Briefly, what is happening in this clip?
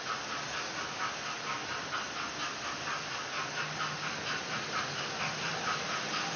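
Model steam locomotive sound decoder on a running model railway, chuffing in an even rhythm with hissing steam, over the rumble of several model trains on the track.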